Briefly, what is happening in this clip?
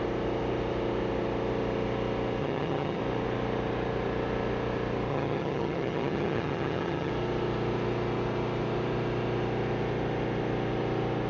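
Container ship's engine and propeller running during anchoring: a steady machinery drone with several held low tones over a haze of churning water.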